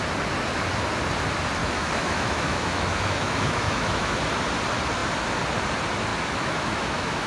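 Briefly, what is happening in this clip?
Steady wash of ocean surf breaking on a sandy beach, an even roar with no separate events.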